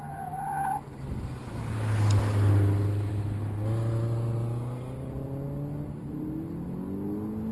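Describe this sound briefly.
A car running an autocross course.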